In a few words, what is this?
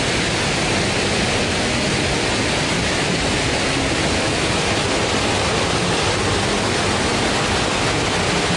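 waterfall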